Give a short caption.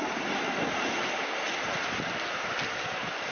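A DB Class 628 diesel multiple unit pulls out close by: diesel engine and wheels on the rails.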